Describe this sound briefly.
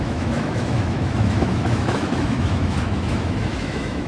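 Double-stack intermodal freight train's well cars rolling past close by: steady wheel-on-rail noise with irregular clicks and clacks from the wheels.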